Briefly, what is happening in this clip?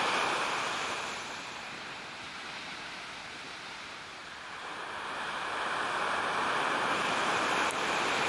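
Surf.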